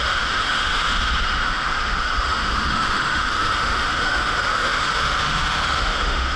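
Polini mini moto's small two-stroke engine running hard, its pitch rising and falling as the throttle changes. Wind rumbles on the bike-mounted microphone throughout.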